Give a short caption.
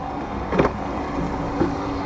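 Traffic and engine noise heard from inside a car held up in a jam.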